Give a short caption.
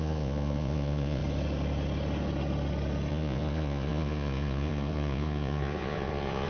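Patrol boat's engines running at speed, a steady low drone under a rushing noise of wind and water.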